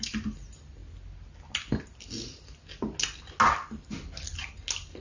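A person chewing a mouthful of soft taco, with scattered short wet smacks and clicks of the mouth.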